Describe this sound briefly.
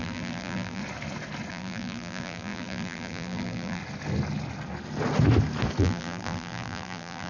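Chicken adobo with potatoes simmering in a stainless steel frying pan, a faint, steady bubbling.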